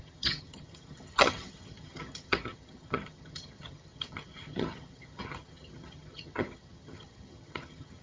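A person chewing a mouthful of trail mix: faint, irregular crunches, the sharpest about one and a half seconds in.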